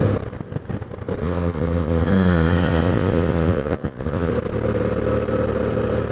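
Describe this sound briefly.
BMW F800GS parallel-twin engine running at low speed as the motorcycle rolls slowly along, a steady low engine hum.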